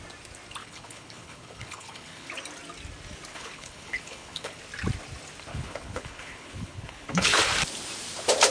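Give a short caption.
Raw pork being rubbed and rinsed by hand in a plastic basin of water, with water sloshing and dripping.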